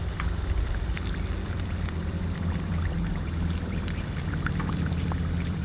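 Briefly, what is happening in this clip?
Battered reef cod deep-frying in a pot of vegetable oil: a steady sizzle full of small crackles and pops as extra batter is drizzled onto the hot oil. A steady low hum runs underneath.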